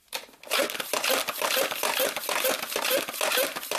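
Buzzbee Air Max 10 air-pressure dart blaster being pumped to charge its air tank: a fast, even run of plastic pump strokes, about four sounds a second, each with a short squeaky puff of air. It starts a moment in.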